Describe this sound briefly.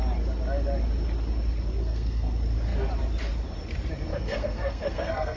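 Background chatter of a group of people talking among themselves, no single voice clear.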